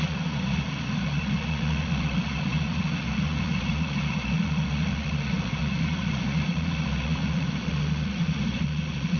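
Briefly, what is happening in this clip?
Zentralbahn narrow-gauge electric train running steadily along the track, a continuous low running hum and rumble with no change in pace.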